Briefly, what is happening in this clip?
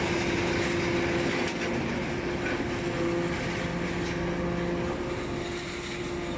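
Hydraulic power unit of a scrap-metal baling press: its electric motors drive the hydraulic pumps with a steady whine.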